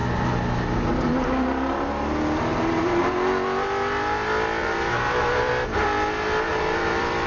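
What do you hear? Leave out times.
Holden HQ Monaro V8 race engine heard from inside the cockpit.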